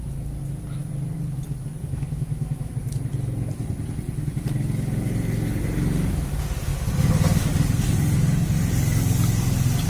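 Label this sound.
vehicle engine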